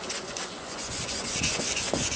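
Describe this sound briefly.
Hand wet-sanding of a plastic car headlight lens with 600-grit sandpaper: a steady rasping rub in horizontal strokes.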